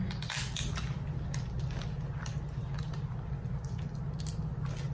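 Crab being picked apart and eaten by hand: scattered small cracks, clicks and wet squishes of shell and meat, the two loudest about half a second in, over a steady low hum.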